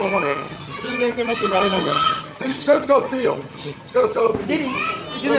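Raised, high-pitched voices shouting from ringside in short bursts, the cornermen and crowd calling out to fighters grappling on the mat.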